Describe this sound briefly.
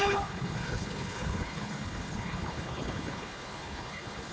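Street traffic noise at a busy intersection.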